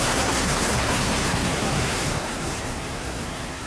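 Ocean surf: waves breaking and washing up the shore in a full, even hiss of foam. The wash swells during the first second and eases off after about two and a half seconds.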